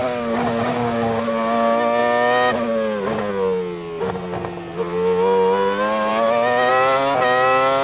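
1999 McLaren-Mercedes Formula One car's V10 engine heard onboard at racing speed. It revs up through a gear change, drops through several quick downshifts under braking about two and a half seconds in, pulls low through a slow corner, then climbs again with upshifts near the end.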